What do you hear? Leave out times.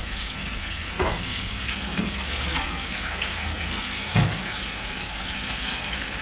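Breaded chicken deep-frying in hot oil, a steady sizzle.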